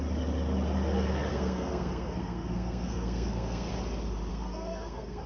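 A motor vehicle engine running with a steady low hum whose pitch shifts a little over one and a half seconds in, under a rushing noise. Faint voices come in near the end.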